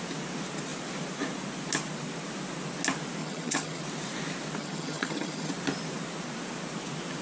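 A boxwood-and-brass folding rule being folded shut: a handful of sharp, unevenly spaced clicks as its brass joints and steel alignment pins snap into place. The loudest click comes about two seconds in.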